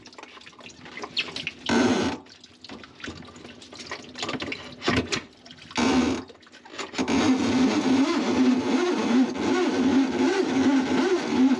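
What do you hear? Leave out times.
Electric drain-cleaning machine working its cable through a grease-clogged kitchen sink drain line, with water flowing.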